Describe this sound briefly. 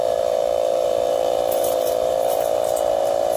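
Battery-powered 2.5-gallon portable air compressor running with a loud, steady motor hum while it pumps its tank up to pressure for inflating truck tyres.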